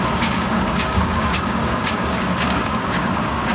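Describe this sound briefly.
Industrial shear shredder with toothed rotary blades running with a steady motor hum, tearing and crushing the metal and plastic cabinets of scrap refrigerators and freezers with constant cracking.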